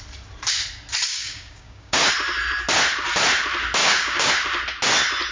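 A handgun fires a rapid string of about nine shots, roughly half a second apart, the first two a little quieter. The reports ring on between shots in the indoor range.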